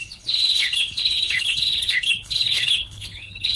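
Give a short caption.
Tailorbirds (prenjak) calling loudly.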